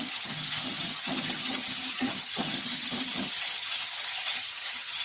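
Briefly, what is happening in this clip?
Ginger frying and sizzling in hot oil in an aluminium karai, with a metal spatula stirring and scraping against the pan over and over.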